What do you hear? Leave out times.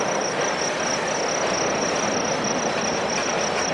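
Freight cars of a Union Pacific mixed freight train rolling past.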